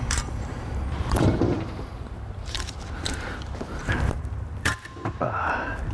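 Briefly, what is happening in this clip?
Small metal clicks and clinks of a valve spring compressor, retainer and keepers being worked on a cylinder head to fit the valve keepers, over a steady low hum.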